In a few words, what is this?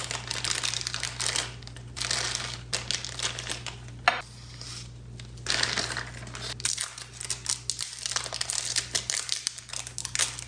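plastic packaging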